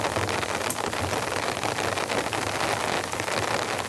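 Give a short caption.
Heavy rain falling on a nylon tarp.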